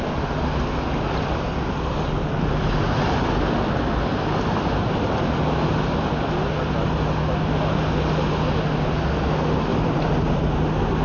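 Small sea waves washing onto a sandy beach: a steady wash of surf that swells slightly about two seconds in. A steady low hum runs underneath.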